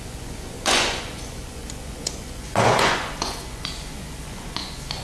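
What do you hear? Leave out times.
Handling noise of a large sheet being lifted in a print studio.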